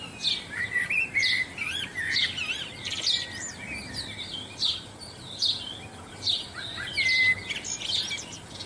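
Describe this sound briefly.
Small garden birds chirping, faint: many quick, short call notes in a busy, overlapping chatter.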